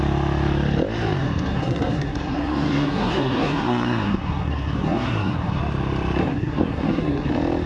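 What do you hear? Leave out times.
Off-road dirt bike engine running hard under race load, heard from on board, its pitch climbing and dropping again and again as the rider works the throttle and gears.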